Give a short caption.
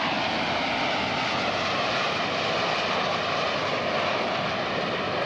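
Blue Angels F/A-18 Hornet jets flying past at an air show: a loud, swirling roar whose tone sweeps down and back up as the jets pass.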